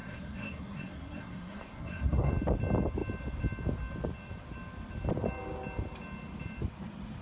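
Approaching train with its diesel locomotive rumbling, loudest in bursts in the middle, under the evenly repeated ringing of a grade-crossing bell that stops near the end.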